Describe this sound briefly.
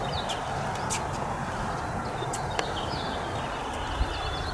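Outdoor ambience with birds chirping and scattered light taps from a rollator walker's wheels and footsteps on a concrete sidewalk.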